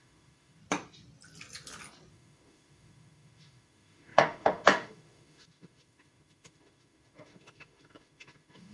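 Kitchen utensil handling: a single click, then three quick, sharp clinks about four and a half seconds in as a metal spoon knocks against a glass jar of preserves, followed by faint ticks of stirring in a glass sauce boat.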